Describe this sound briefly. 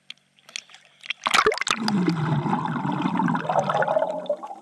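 Water splashing and gurgling around a camera held at and just under the sea surface.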